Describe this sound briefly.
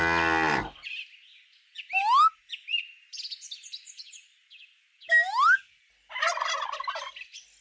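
Cows mooing.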